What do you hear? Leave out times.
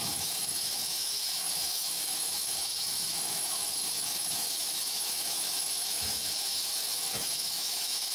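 Steam locomotive venting steam: a steady, unbroken hiss with no exhaust beat.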